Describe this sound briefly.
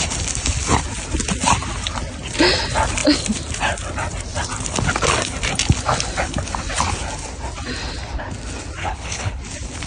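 Two dogs play-wrestling in dry bracken and leaf litter: scuffling, rustling and brief dog noises.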